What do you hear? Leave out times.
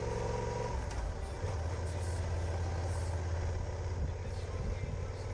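Yamaha XT1200Z Super Ténéré's parallel-twin engine running steadily on the move, with wind rush over the microphone.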